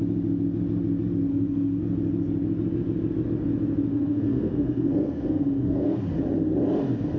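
Yamaha MT-10's crossplane inline-four engine idling steadily just after being started with a newly fitted air filter, with a few quick throttle blips in the second half. It runs without fault codes.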